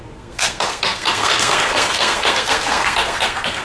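Audience applauding, the clapping starting suddenly about half a second in.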